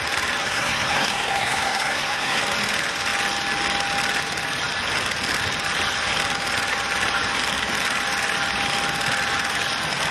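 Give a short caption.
Fleischmann HO-scale model freight train of low-loader wagons running past on the track.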